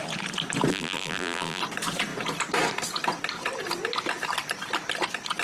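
Puppy lapping water from a plastic bowl: a quick, continuous run of wet laps, with one sharper, louder knock a little under two and a half seconds in.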